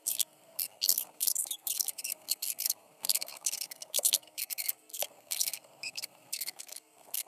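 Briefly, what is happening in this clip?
Stylus scratching across a drawing-tablet surface in many quick, irregular strokes, each a short bright scratch, over a faint steady hum.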